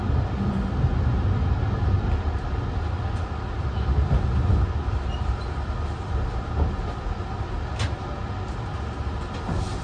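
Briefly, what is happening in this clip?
Low, steady rumble of a Thunderbird limited express train heard from inside the passenger car as it runs slowly along the platform, fading gradually as it slows.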